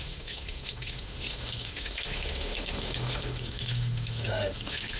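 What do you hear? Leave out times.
Tap water running into a concrete sink while a knife scrapes the skin off a carrot in quick, repeated strokes.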